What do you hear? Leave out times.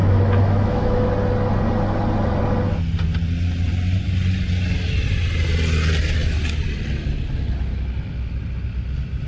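All-terrain vehicle engine running steadily as the vehicle drives along a snowy track.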